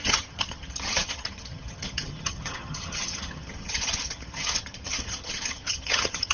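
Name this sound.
play tunnel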